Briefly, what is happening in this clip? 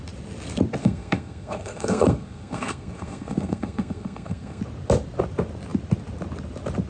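Cardboard shipping box being opened by hand: packing tape and cardboard tearing, with scattered clicks and knocks of handling.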